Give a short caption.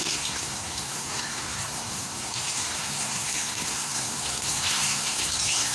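Crumb-coated chicken pieces deep-frying in hot oil, sizzling and crackling.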